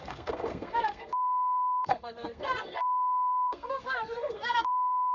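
Censor bleep: a steady 1 kHz tone that replaces the audio three times, each for under a second, blanking out words in excited, shouted speech.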